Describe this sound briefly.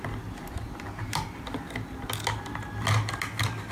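Plastic toys clicking and knocking on a wooden table: a toy excavator's arm and plastic interlocking blocks being handled, in scattered irregular taps, with the loudest knock late on.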